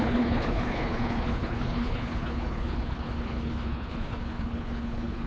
Standing next to the highway, traffic sound, Binaural recordings, Sony PCM D100+ Soundman OKM II
East District, Hsinchu City, Taiwan